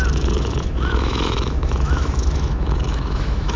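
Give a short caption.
Orange-and-white stray cat purring loudly at close range while being stroked on the head and chin.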